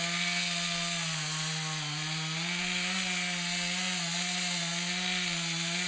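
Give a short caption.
Two-stroke chainsaw felling a Douglas fir.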